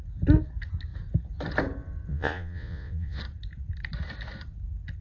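New-Tech GC-8700D direct-drive industrial sewing machine sewing single stitches at the press of a button on its head: a few faint clicks and short mechanical runs of the needle over a low steady hum.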